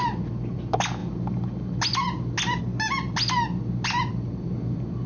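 Squeaker in a red plush dog toy squeaking as a Weimaraner puppy chews it: a string of about six sharp, high squeaks, some doubled, that stop near the end.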